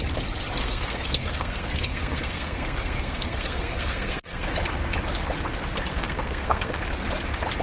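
Steady rain falling outdoors, an even hiss with a few faint scattered drips. The sound cuts out for a moment about halfway through.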